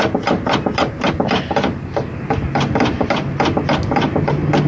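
Car front brake rotor spun by hand on the hub, giving a quick run of light clicks, several a second. It is turning without the rubbing noise now that the cracked, bent dust shield that rubbed on the rotor has been torn off.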